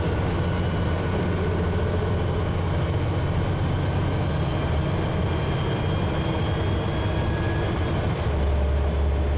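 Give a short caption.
2007 Gillig Phantom transit bus's diesel engine and drivetrain running under way, heard from inside the bus.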